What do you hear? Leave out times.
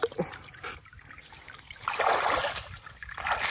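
Feet sloshing through shallow muddy water.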